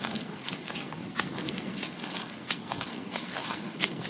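Water on a flooded dirt driveway: a steady low rush with many irregular sharp drips and splashes.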